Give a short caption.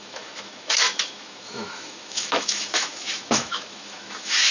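Small brass screws being threaded by hand and tightened with a screwdriver at the mouse and joystick ports: a run of small metal clicks and scrapes.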